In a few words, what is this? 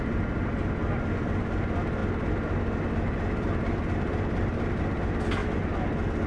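locomotive horn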